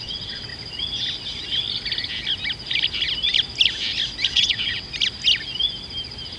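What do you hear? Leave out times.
Small birds chirping and calling over a steady, high-pitched insect drone.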